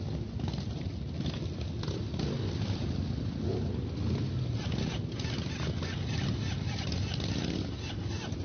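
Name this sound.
motorcycle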